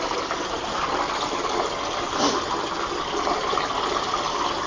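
A small underground cave stream running and trickling steadily over rock.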